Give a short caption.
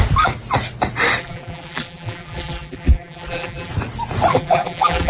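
Ragdoll cat wrestling and biting at socked feet: soft scuffling of fur against fabric and blanket, with a few brief squeaky sounds.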